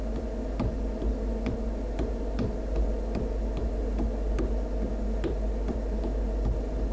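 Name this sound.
ambient hum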